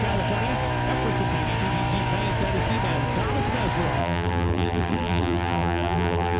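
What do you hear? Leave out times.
Onboard sound of a USAC sprint car's V8 engine on a dirt oval qualifying run.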